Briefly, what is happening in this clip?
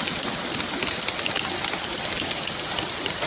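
H0-scale model freight train rolling past.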